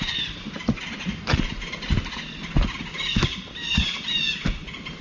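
Short, high chirps or squeaks at irregular intervals, with scattered light clicks or knocks in between.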